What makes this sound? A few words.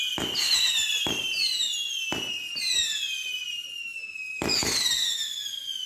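firework rocket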